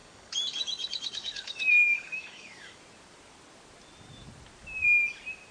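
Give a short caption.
White-bellied nothura (codorna-do-nordeste) calling.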